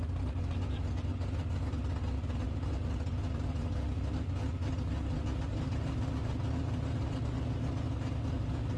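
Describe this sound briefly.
Drag-race Chevrolet Vega's engine heard from inside the caged cockpit.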